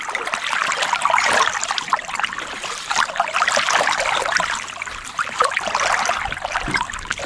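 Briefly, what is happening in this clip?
Kayak paddle strokes.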